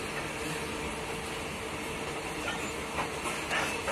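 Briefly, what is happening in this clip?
Open freight wagons of a long train rolling steadily past: a continuous rumble and hiss of steel wheels on rail with a steady hum.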